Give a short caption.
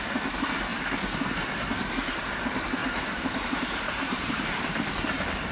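Diesel-electric locomotive hauling a passenger express through at speed.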